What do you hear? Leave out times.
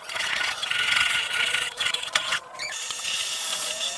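Wire wheel brush spinning in a drill press, scouring old paint off a rice cooker's painted metal outer shell.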